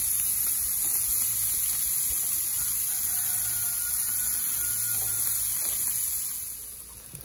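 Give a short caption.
Fish fillets and zucchini slices sizzling on a charcoal-fired cast-iron grill grate, a steady high hiss, with a few light clicks of metal tongs against the grate.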